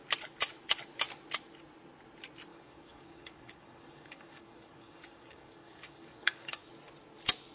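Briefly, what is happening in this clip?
Hand-squeezed AC dye injector gun pumping UV leak-detection dye into a car's air-conditioning system.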